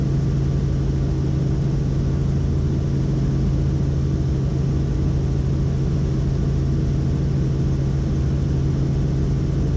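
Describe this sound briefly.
Helicopter in flight: the steady, unchanging drone of its rotors and engine, with a strong low hum.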